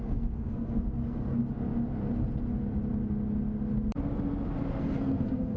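1992 Daihatsu Hijet Climber mini-truck's 660cc three-cylinder engine running steadily at road speed, heard inside the cab over road rumble. Its pitch eases down slightly in the second half, and there is a single sharp click a little past halfway.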